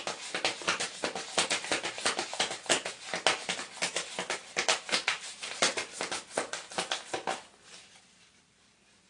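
A tarot deck being shuffled hand to hand: a quick, irregular run of card slaps and flicks that stops a little before eight seconds in.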